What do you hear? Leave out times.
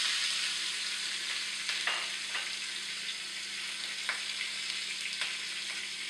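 Green chillies and curry leaves sizzling in a small pan of hot mustard oil for a tempering (tadka). A loud, steady hiss slowly dies down, broken by a few sharp pops.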